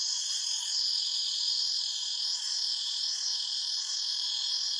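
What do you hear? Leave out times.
Chorus of cicadas giving a continuous high, shrill buzz.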